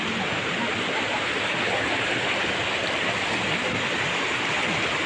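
Steady rush of flowing stream water, an even hiss with no breaks.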